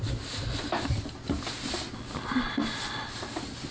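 Hands rolling yeasted flatbread dough into a rope on a floured wooden board: faint rubbing with a few soft taps, the sharpest a little before three seconds in.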